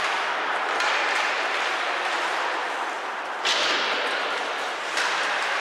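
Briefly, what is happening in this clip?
Ice hockey play in a rink: a steady rushing noise with several sharp knocks of puck, sticks and players against the boards.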